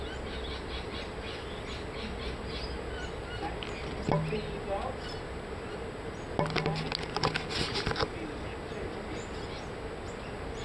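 Sharp clicks and knocks: a single one about three and a half seconds in, then a quick run of several around seven to eight seconds, over a faint background with small chirps.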